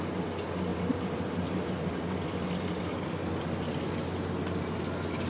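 Water from a garden hose pouring steadily into a large aluminium stockpot, a continuous rushing fill with a low hum under it.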